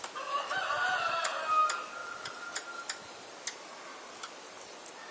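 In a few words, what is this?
rooster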